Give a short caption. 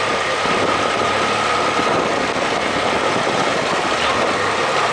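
BMW F800GS parallel-twin engine running steadily under way, with a steady whine that wavers slightly in pitch over a constant noise.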